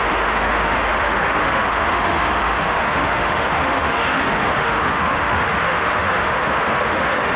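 Steady road-traffic noise, an even rumble and hiss that does not change.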